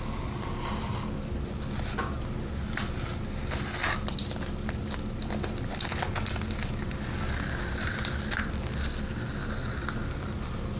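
Blue painter's tape being peeled off watercolor paper and crumpled into a ball: quiet, irregular crackling and short ripping sounds.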